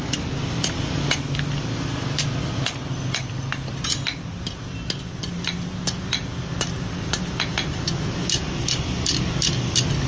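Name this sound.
hammer on anvil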